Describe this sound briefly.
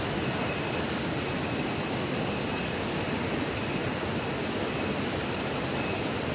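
Shallow spring-fed stream running over rocks and small cascades: a steady, even wash of water noise.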